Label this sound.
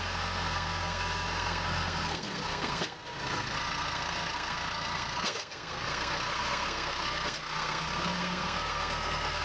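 loader engine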